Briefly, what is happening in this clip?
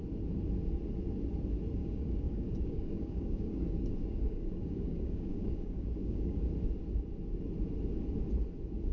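Boeing 737-800 heard from inside the cabin while taxiing: a steady low rumble of the airframe and landing gear rolling, with the CFM56 engines at idle giving a faint steady hum.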